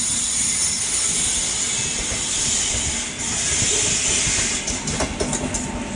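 Indian express train running on the line, heard from on board: a steady rushing of wheel and air noise. A few short clacks from the wheels come about five seconds in.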